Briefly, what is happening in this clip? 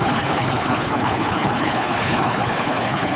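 Walnut husk-peeling machine running steadily: a constant mechanical churning with a low motor hum.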